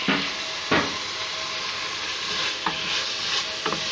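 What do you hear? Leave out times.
Meat, onion and spices browning in oil in a stainless-steel pressure-cooker pot, with a steady sizzle. A spoon stirs them, scraping and knocking sharply against the pot again and again.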